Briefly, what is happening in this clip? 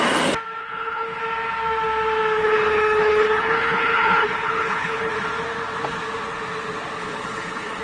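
Deutsche Reichsbahn class 50 two-cylinder 2-10-0 steam locomotive working hard close by with a passenger train: loud, dense exhaust noise, with a thin high squeal joining in as the coaches pass.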